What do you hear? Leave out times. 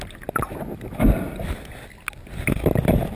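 Muffled water movement heard through an underwater camera housing on a freediver.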